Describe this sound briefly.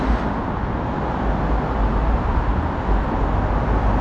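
Steady road traffic noise from cars passing on a busy street.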